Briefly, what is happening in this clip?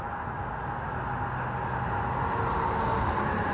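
Interstate highway traffic.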